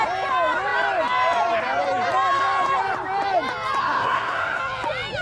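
Many spectators shouting and cheering over one another, with no single voice standing out. The noise rises suddenly at the start and stays loud.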